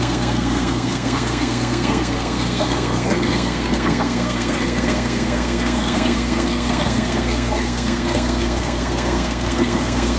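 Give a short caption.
Reef aquarium's pumps and water flow running steadily: a constant low hum with the sound of moving water over it.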